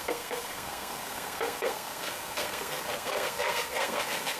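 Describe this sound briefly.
A few light taps on wood.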